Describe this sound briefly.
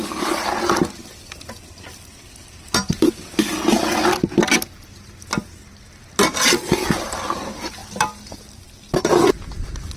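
A metal spatula stirring and scraping a large aluminium pot of chicken feet frying with tomatoes and onions.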